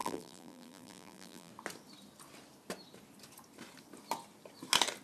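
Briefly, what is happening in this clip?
Large dog biting and chewing a whole raw white fish on a tile floor: irregular wet crunches and bites.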